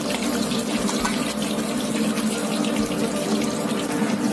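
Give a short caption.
Pork knuckle deep-frying in a wok of hot oil: a steady, dense sizzle with scattered crackles and pops. A steady hum runs underneath.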